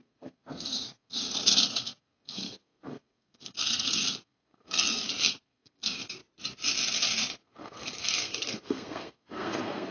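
Straight razor (Person Special, Solingen) scraping a few days' stubble through thick lather in short strokes: about ten crisp rasps, each under a second long. This is the first pass, with the grain.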